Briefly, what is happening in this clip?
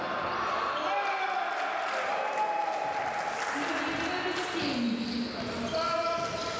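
Live basketball play in a large, echoing gym: the ball bouncing on the wooden floor, short high squeaks, and players' indistinct calls.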